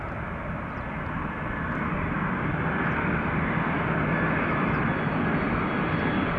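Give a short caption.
Jet airliner engines.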